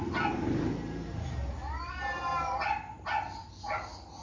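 A dog whining in high, drawn-out cries, with one rising in pitch about two seconds in, then a quick series of short yips near the end. A low rumble runs under the first second or two.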